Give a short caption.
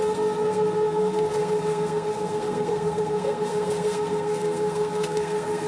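Airbus A318 cabin sound with the CFM56 jet engines at low thrust while the aircraft taxis.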